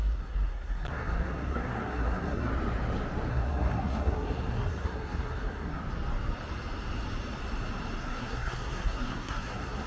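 Outdoor street ambience: a steady rumble like distant traffic, with low wind buffeting on the microphone. A wider hiss comes in suddenly about a second in.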